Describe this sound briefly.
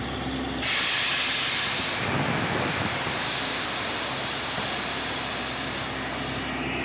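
Truck-mounted borewell drilling rig running steadily, its engine and air compressor under load.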